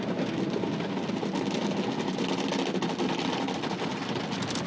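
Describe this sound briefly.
Automatic car wash heard from inside the car's cabin: water jets spraying and streaming over the windshield and body, with the wash machinery running, a steady rushing noise.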